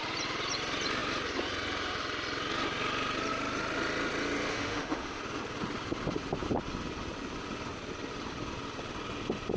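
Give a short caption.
Honda CBR 250 motorcycle engine running at low speed on a rough dirt trail, its pitch rising and falling with the throttle.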